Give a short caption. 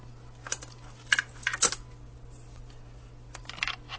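Scattered light plastic clicks and taps as an Ethernet patch cable's RJ45 plug and a handheld plastic cable tester are handled, over a steady low hum.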